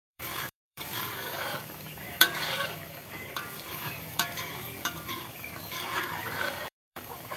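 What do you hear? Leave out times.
Metal spatula stirring and scraping in a black iron wok of simmering rendang.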